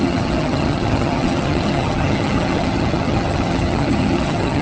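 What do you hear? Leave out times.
A Scania P truck's diesel engine runs steadily while its truck-mounted hydraulic loader crane is worked and the boom unfolds and lifts.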